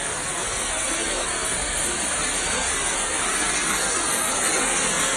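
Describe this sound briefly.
Steady rushing hiss of heavy rain and flowing floodwater.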